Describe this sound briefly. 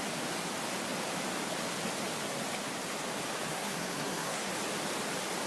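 Mountain stream rushing over boulders and down a small waterfall: a loud, steady hiss of churning white water.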